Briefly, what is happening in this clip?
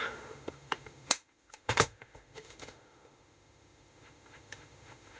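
Sharp clicks and light knocks of craft tools and chipboard pieces being handled on a cardboard-covered desk.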